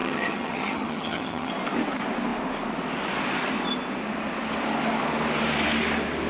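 Streetcar No. 212 of the Nagasaki Electric Tramway running past at close range, its steel wheels rolling along the street-running rails, with a few sharp clicks about a second in.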